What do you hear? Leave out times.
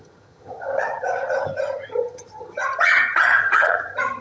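Shelter dogs barking in the kennels.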